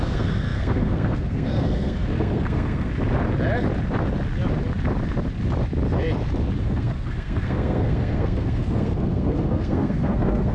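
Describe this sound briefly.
Heavy wind buffeting the microphone of a mountain bike rolling downhill, over the steady rumble of knobby tyres on loose gravel.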